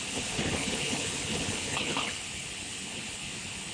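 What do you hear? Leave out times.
Food stir-frying in a wok over a high gas flame: a steady hiss of sizzling and steam, with the metal ladle scraping and clinking against the pan.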